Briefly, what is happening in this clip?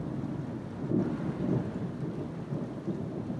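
Thunder rumbling.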